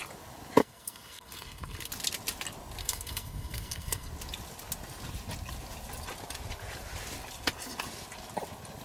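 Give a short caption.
People eating rice and meat curry by hand from steel plates: scattered small clicks and scrapes of fingers against the plates, along with chewing.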